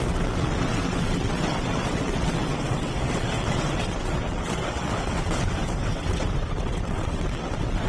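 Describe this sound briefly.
Wooden roller coaster train running fast over the track, a loud, steady rattling rumble of wheels on the wooden structure, mixed with heavy wind buffeting the rider's microphone.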